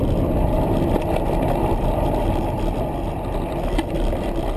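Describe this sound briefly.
Trek Rumblefish mountain bike rolling fast down a dirt trail: a steady rumble of tyre and rushing-air noise on the bike-mounted camera, with a few sharp knocks as the bike rattles over bumps.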